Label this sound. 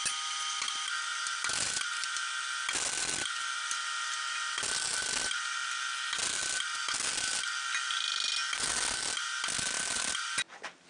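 steel plates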